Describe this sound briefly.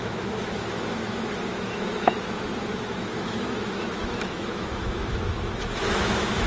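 Dense, steady buzzing of a large mass of honey bees from a package being shaken out into a hive.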